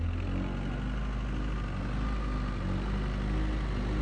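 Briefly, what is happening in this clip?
JCB Robot 170 skid steer's diesel engine running throughout, its note rising and falling unevenly.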